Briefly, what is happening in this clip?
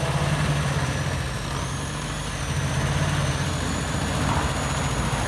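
GAZ M-20 Pobeda's four-cylinder side-valve engine running at low revs as the freshly restored car creeps forward under its own power, the engine note swelling a little a few times.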